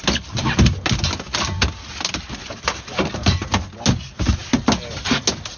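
A freshly landed smoothhound thrashing on a boat's wet deck: irregular slaps and knocks, a few a second.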